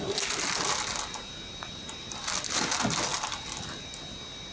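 Clear plastic packaging bag crinkling as it is handled, in two bursts about two seconds apart.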